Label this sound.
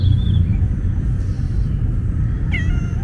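cat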